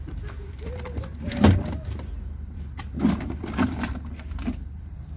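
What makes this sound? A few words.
plastic bottles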